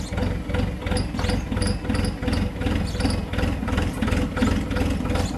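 An engine idling steadily, with an even low throb and a steady higher tone riding over it.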